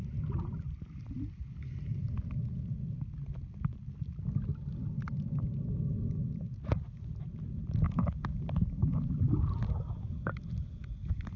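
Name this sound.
underwater ambience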